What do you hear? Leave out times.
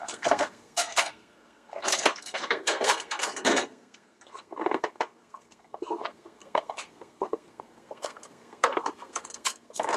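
A small pointed pry tool scraping and clicking against a glued-on rubber cap at the centre of a merry-go-round's top, in many short, irregular bursts with brief pauses, as the tool works under the cap's edge to pry it loose.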